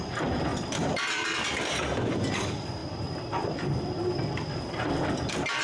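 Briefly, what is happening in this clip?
Cold heading (cold forging) machine running, its press striking over and over with a metallic clatter as headed steel blanks drop out.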